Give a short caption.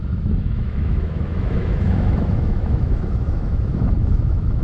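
Mazda CX-9 SUV driving through soft desert sand.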